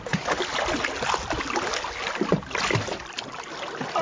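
Sea water splashing and sloshing around a man swimming breaststroke close to a sailing yacht's stern: an uneven run of small splashes.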